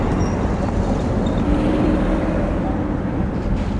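Steady road traffic noise, a low rumble of vehicles going by, with one engine hum rising faintly about midway through.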